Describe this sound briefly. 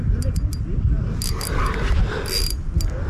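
Fishing reel clicking in short, irregular bursts while a hooked fish pulls against the bent rod, over a steady low rumble.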